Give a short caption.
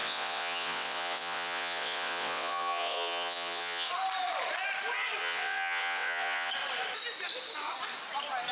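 Live game sound in a basketball gym: a basketball bouncing on the court amid the voices of players and spectators.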